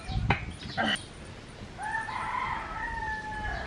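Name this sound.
rooster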